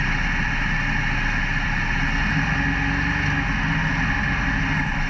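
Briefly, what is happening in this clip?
Dirt late model race car's V8 engine idling steadily, heard from inside the cockpit.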